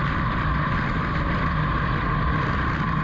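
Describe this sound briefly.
Pro truck race engine running hard, heard from inside the cab over a constant roar of wind and tyres.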